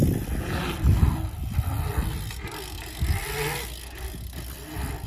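Low, uneven rumble of wind gusting on the microphone, with an e-bike rolling over the asphalt rollers of a pump track.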